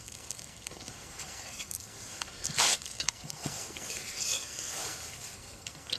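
Sand scooped from a clay pot and packed by hand into the side air hole of a tree-stump rocket stove to smother the fire: light scraping and pattering of sand, with one louder gritty rush about three seconds in.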